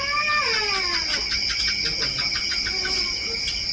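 A cat meowing once, a drawn-out call that rises and then falls in pitch, over steady night-time cricket and insect chirping.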